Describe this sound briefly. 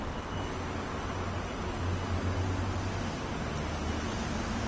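Steady low rumble of distant road traffic under outdoor ambience, with faint high-pitched steady tones above it.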